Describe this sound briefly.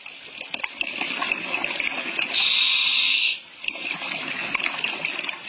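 Scuba diver breathing through a regulator underwater.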